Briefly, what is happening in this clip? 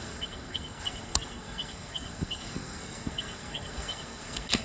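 Outdoor ambience.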